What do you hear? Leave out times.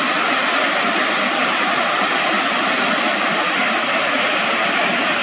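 Steady, even rush of ocean surf breaking along a beach.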